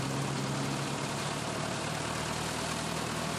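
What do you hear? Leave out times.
Tractor engine running steadily while working a rotary tiller, drawing closer and growing steadily louder.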